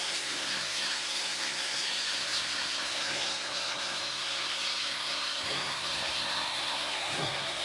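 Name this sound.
car engine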